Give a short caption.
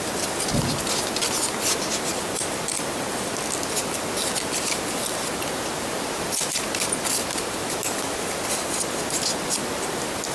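Small scissors snipping folded strips of paper into small pieces: faint, crisp snips that come irregularly, sometimes several in quick succession.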